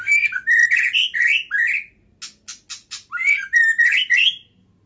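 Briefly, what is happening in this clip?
White-rumped shama (murai batu) singing loudly: a long string of short varied phrases of rising whistles, fast chattering trills and high sharp notes, with brief pauses between phrases.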